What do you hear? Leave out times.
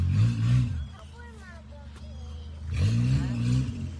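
Small off-road 4x4's engine running at low revs, with two short bursts of throttle.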